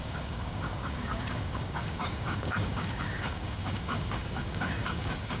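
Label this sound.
dog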